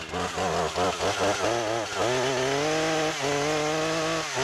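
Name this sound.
chainsaw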